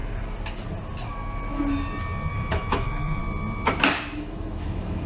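Tram passenger doors closing on a Bombardier Flexity low-floor tram. A steady warning tone with several overtones sounds for about three seconds, with a few clicks. It ends as the doors shut with a sharp knock about four seconds in, over a low rumble.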